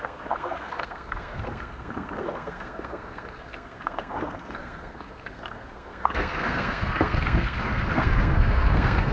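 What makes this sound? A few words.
kayak paddle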